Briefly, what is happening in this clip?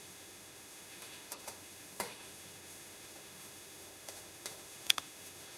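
Scattered small clicks and ticks of a screwdriver working out the screws that hold an electric kettle's connector (male holder) in its plastic base, with the plastic parts knocking as they are handled.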